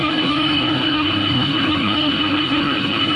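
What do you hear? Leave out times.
Herbert No. 7 capstan lathe with pre-optive headstock running under power.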